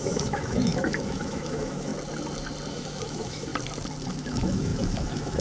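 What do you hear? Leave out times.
Scuba diver's breathing heard underwater.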